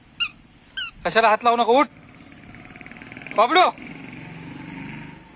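Three short, high squeaks about half a second apart, from a toddler's squeaker shoes as the child steps.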